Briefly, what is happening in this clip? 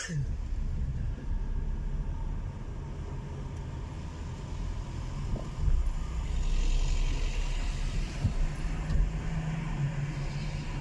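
Car driving in city traffic: a steady low rumble of engine and road noise, with louder rushes of passing traffic.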